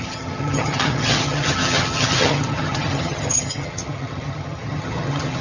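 A sandwich pressed down by hand and shifted on a flat pan as it toasts: soft rustles and a few light clicks and scrapes over a steady low hum.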